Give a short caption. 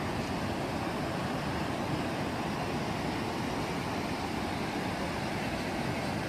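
Steady rush of the Big Sioux River's falls: white water pouring over low cascades and pink quartzite rock ledges.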